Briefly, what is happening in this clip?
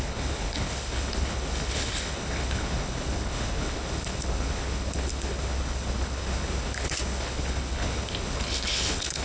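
A plastic spoon and copper jewelry clicking and scraping against a plastic tub.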